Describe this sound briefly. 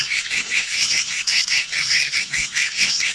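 Recorded edible-nest swiftlet calls: a dense, unbroken chatter of rapid twittering chirps, the 'outside' lure call played to draw swiftlets into a bird-nest house.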